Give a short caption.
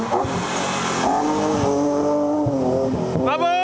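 Rally car engines at full throttle on a tarmac stage, the pitch climbing again and again and dropping at each gear change.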